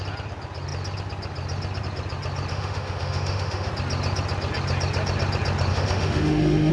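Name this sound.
diesel truck engine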